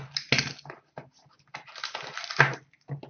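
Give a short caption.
Upper Deck Chronology hockey card box and pack being opened by hand.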